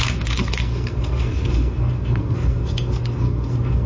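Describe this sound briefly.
Clear plastic bags holding engine seals crinkling and rustling as they are handled.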